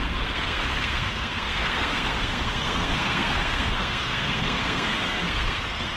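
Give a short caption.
Steady rushing of wind on the microphone and small waves washing at the river bank.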